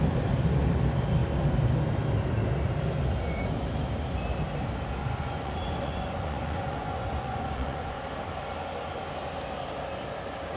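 LHB passenger coach wheels running on the rails with a steady rumble that grows gradually quieter. A thin, high wheel squeal sounds twice, once past the middle and again near the end.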